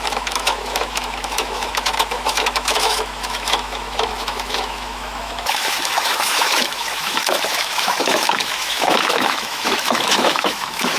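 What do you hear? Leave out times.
Water splashing and sloshing, with many small clicks and clatters.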